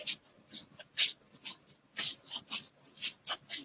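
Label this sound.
trading cards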